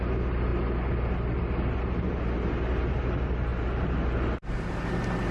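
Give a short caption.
Steady low rumble of a moving vehicle.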